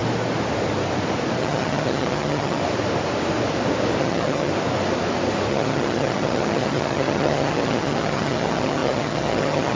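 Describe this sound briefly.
Stream water rushing steadily: an even, unbroken hiss of flowing water.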